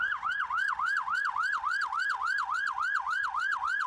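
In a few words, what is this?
siren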